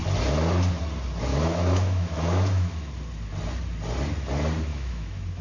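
The Panther's Vauxhall 2.3-litre four-cylinder engine, just started after sitting unused a while, is blipped up about five times and then settles to a steady idle near the end.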